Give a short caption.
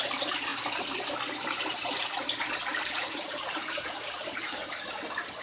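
Custom-built rock waterfall pouring into a pond: a steady rush and splash of falling water.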